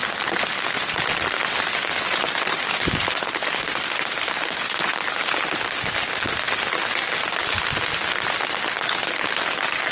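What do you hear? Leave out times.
Steady patter of light rain, a dense run of small drops ticking.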